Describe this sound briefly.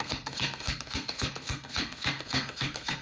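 A deck of tarot cards being shuffled by hand.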